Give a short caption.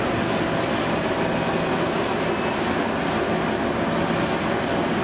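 Liebherr R 974 B hydraulic excavator at work.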